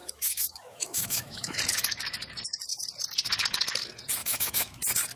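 Aerosol spray-paint can spraying black paint onto a cast-iron brake master cylinder in short hissing bursts, with clicky rattles in between.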